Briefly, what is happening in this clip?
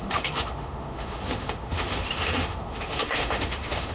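Pieces of lump charcoal clinking and knocking against each other as they are stacked by hand around lit fire starters in a charcoal grill's fire bowl, in scattered, irregular clicks.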